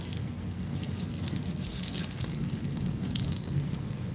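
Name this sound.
eating seaweed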